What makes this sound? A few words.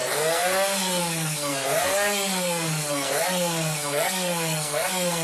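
motorcycle engine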